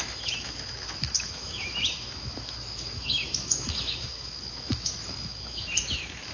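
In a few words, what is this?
insects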